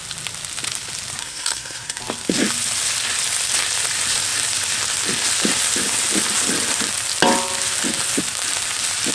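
Curry paste sizzling as it is stirred into dry-toasted spices in a hot metal wok. The hiss grows louder about two and a half seconds in, a metal spatula scrapes repeatedly across the pan, and it strikes the wok once with a sharp ringing clang near the end.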